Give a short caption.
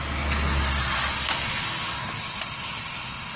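Pages of a hardback recipe book being handled, turned and smoothed flat by hand: paper rustling and rubbing.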